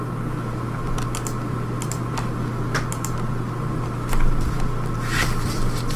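Irregular keystrokes and clicks on a computer keyboard, sparse at first and busier in the second half, over a steady low hum.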